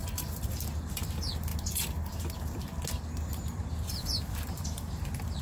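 Sharp irregular clicks and taps of common grackles pecking seed from a metal feeding tray, with a few short falling high bird chirps, over a steady low rumble.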